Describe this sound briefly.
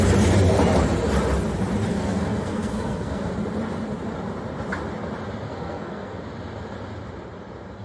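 An electric train on the JR Iida Line approaching, passing close by with its wheels clacking over the rail joints, and fading away as it goes.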